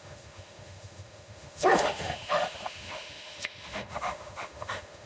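Boerboel (African mastiff) barking at an unfamiliar object: one loud bark about one and a half seconds in, then several softer barks.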